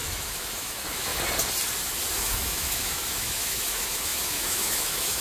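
Heavy rain pouring down steadily over a low rumble, growing heavier about a second in.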